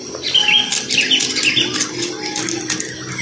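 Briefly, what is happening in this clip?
Small birds chirping and calling throughout, with short repeated high notes.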